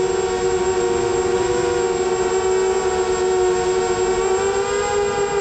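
FPV quadcopter's electric motors and propellers whining steadily in flight, heard from the drone's onboard camera, the pitch rising a little about four and a half seconds in as the throttle changes.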